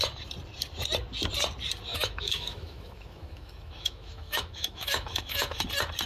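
Hand pump of a Pittsburgh cooling-system pressure tester being stroked, giving quick sharp clicks a few times a second. It pauses for about a second and a half midway, then starts again. The pump is pressurising the truck's cooling system through the reservoir adapter to look for a coolant leak.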